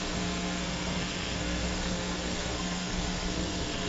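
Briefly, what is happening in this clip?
Steady electrical hum with hiss on the recording, not any bird sound.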